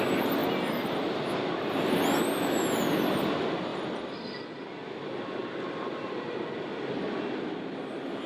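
Radio-controlled timber truck with loading crane running: a steady engine-like noise, with brief high whining glides about two to three seconds in.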